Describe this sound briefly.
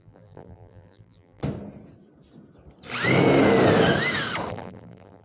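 Corded electric drill driving a self-drilling roofing screw through a galvanized corrugated steel roof sheet into the steel purlin.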